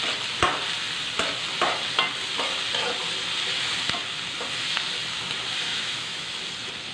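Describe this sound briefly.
Sliced red onions sizzling steadily in hot oil in a wok, being stir-fried.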